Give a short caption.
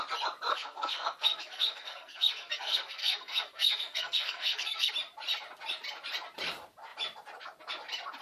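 Chukar partridges calling without a pause, a rapid run of repeated chuck notes.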